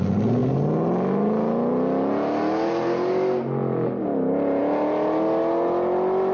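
Ford Shelby GT500's supercharged 5.8-litre V8 accelerating hard through Stainless Works stainless headers, H-pipe and chambered-muffler catback exhaust, giving a deep, throaty note. The revs climb for about four seconds, fall sharply at an upshift, then climb again.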